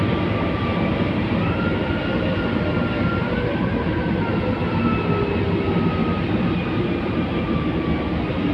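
Metro train heard from inside the car: a steady rumble with an electric whine that glides up and down in pitch as the train moves.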